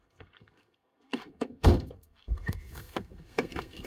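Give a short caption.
SUV door being worked.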